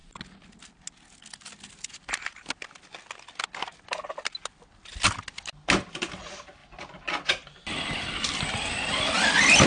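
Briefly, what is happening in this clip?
Scattered clicks and knocks from a Maverick Quantum MT Flux RC car being handled.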